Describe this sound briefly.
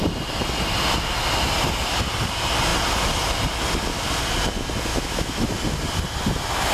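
A steady, loud, low drone of the diesel engines and pumps at a working hydraulic fracturing (fracking) site.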